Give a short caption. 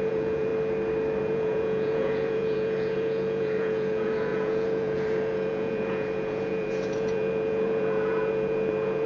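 A steady electrical hum, one constant tone with several fainter ones above and below it, with a few faint, brief sounds over it.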